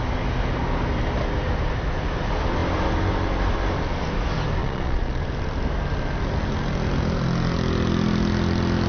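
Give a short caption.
Scooter engine running under way, its pitch rising and falling as the throttle changes, over a heavy, steady low rumble of wind and road noise.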